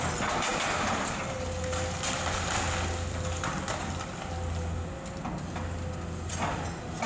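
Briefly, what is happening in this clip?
Hydraulic excavator's diesel engine running steadily while its demolition attachment breaks up a concrete building.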